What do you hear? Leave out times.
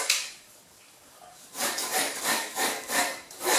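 Pencil scratching on drawing paper in runs of quick sketching strokes.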